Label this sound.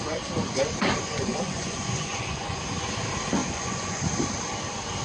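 scissor lift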